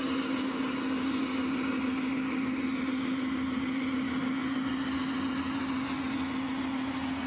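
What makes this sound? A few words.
vehicle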